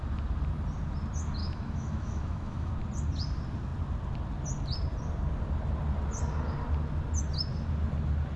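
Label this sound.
bird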